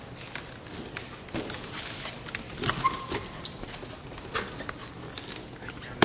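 A corgi's claws clicking and tapping on a wooden floor as it chases and noses a balloon along, with light thumps from the balloon. A short squeak comes about three seconds in and a sharp tap near the end.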